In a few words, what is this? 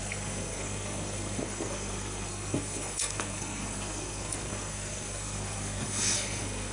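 room tone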